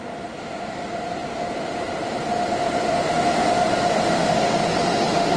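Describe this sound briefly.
Intercity train with a BR 101 electric locomotive rolling into the platform as it slows.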